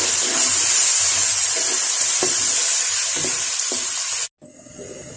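Potatoes and bitter gourd sizzling in oil as they are stirred in a metal pan, with a few soft knocks of the stirring utensil. The sizzle cuts off suddenly about four seconds in.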